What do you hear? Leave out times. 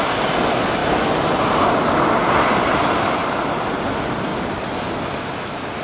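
Ocean surf breaking on a sandy beach and against low shoreline rocks.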